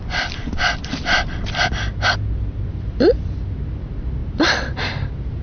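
A woman voicing a dog girl makes breathy non-verbal sounds: about five quick noisy breaths half a second apart, a short rising voiced whine about three seconds in, then two sharp gasps near the end.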